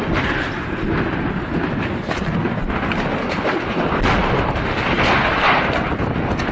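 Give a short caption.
Continuous low rumble from a hit ammunition dump, with scattered sharp cracks of rounds going off throughout.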